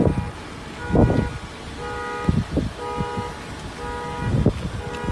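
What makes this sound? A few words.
car warning chime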